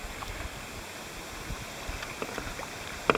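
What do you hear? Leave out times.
River water lapping and kayak paddles splashing.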